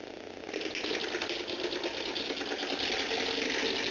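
Motorised Lego Technic car with hexagonal plastic wheels running across a wooden floor: a rapid, dense clatter of the wheels' flat sides striking the floor over the whir of its motor and gears. It starts about half a second in, with a couple of louder knocks at first.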